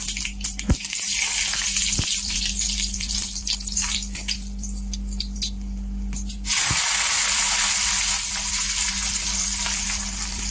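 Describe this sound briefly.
Hot oil crackling and spitting in a kadai.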